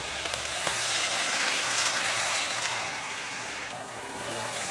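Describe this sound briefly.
Mainline OO gauge Class 42 Warship model locomotive running on model railway track: a steady motor hum with wheel-on-rail rumble.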